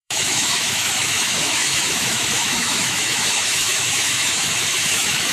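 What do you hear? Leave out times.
Track-maintenance machinery running steadily and loudly: hand-held tie tampers vibrating ballast under the sleepers, with their portable generator.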